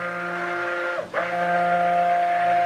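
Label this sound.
stick blender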